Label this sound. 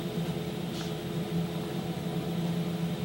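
CNC router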